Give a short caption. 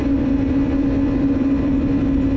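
Jet ski engine running as the craft cruises over the water, a loud, steady drone that holds one pitch.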